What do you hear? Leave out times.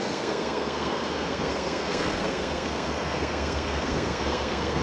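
A flowing river rushing steadily, with a few brief clicks.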